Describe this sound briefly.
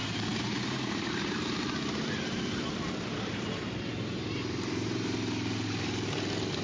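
Harley-Davidson V-twin motorcycles riding past one after another, the engine sound swelling and fading as each bike goes by, over the chatter of a crowd.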